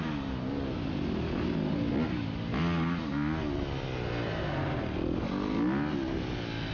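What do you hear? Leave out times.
Several dirt bike and sport quad engines revving up and down as the group rides. Their pitch rises and falls over and over, several engines at once.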